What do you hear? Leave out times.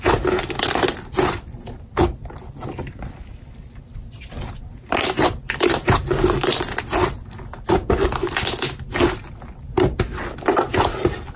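Lychee slush slime, a jelly–icy hybrid, being squished, pressed and stretched by hand, giving irregular crackling squelches and small pops.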